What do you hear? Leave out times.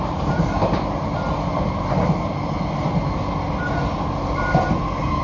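Inside a Kawasaki–CRRC Sifang C151B metro train car running between stations: a steady rumble of wheels on rail with scattered clicks and a held whine.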